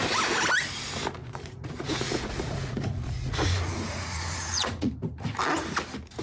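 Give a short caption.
Styrofoam packing blocks squeaking and rubbing against a cardboard box as the packed sewing machine is slid out, with cardboard scraping and a few sharp knocks.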